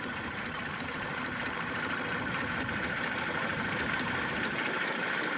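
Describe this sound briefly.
A small open boat's motor running steadily under way.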